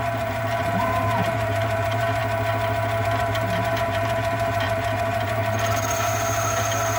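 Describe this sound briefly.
LMS HiTorque mini lathe, converted to CNC, turning a metal bar: the spindle motor runs with a steady whine as the tool cuts.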